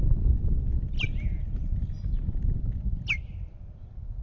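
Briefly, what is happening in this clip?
Osprey calling on the nest.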